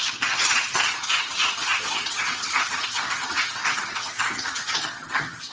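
Audience applauding, many hands clapping steadily and then dying away near the end.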